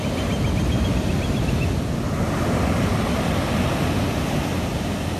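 Ocean surf breaking and washing up a sand beach, a steady rush with a deep rumble and wind noise on the microphone.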